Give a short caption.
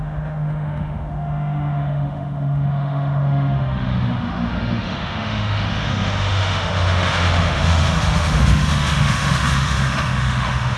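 Cessna 402B twin-engine propeller plane landing.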